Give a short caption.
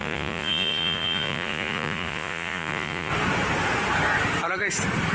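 Street traffic noise: a steady hum of passing vehicles.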